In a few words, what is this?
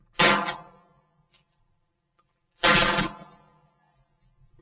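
shotgun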